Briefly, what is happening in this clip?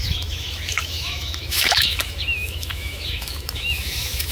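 Birds chirping over a steady low rumble, with scattered sharp clicks while hands work a catch out of a cast net.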